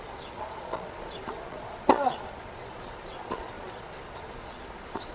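Tennis rally: a sharp racket strike on the ball about two seconds in, the loudest sound, with a few fainter ball hits and bounces before and after it. Faint bird chirps in the background.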